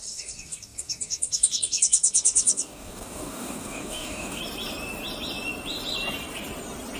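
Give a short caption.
High-pitched rapid rattling trills in four loud bouts.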